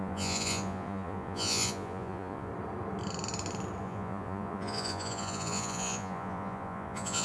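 The teeth of a plastic comb strummed with a thumb, giving short rasping zips about five times at uneven gaps, one drawn out for over a second. A steady low hum runs underneath.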